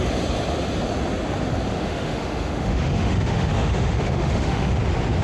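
Steady rushing of a muddy flash-flood torrent (debris flow) down a mountain stream channel, with wind buffeting the microphone.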